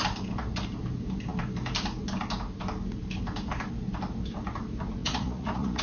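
Typing on a computer keyboard: faint, irregular key clicks in quick runs, over a steady low hum.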